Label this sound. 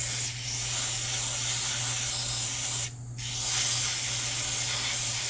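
aerosol spray can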